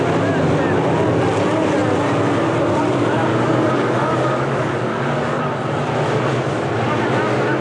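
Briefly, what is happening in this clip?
A pack of dirt-track sport modified race cars racing on the oval, several engines running at once, their pitches rising and falling and overlapping as the cars go through the turns and pass by.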